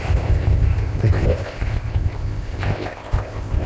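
Wind buffeting the microphone in an uneven low rumble over a steady hiss, with a few light knocks.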